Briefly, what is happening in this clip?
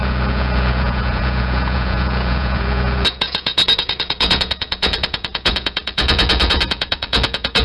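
Backhoe engine running steadily.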